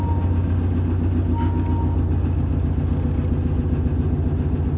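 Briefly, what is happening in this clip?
Steady low hum and rumble of an old electric train, heard from inside the passenger car.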